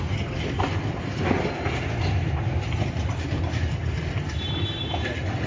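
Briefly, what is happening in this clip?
Horse-drawn carriage rolling over a stone street: a steady low rumble from the wheels, with hoof clops and knocks here and there.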